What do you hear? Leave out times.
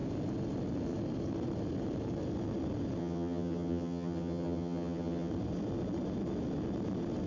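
Steady cabin noise inside an Airbus A330-300 airliner in flight: an even, low rumble of engine and airflow noise that does not change.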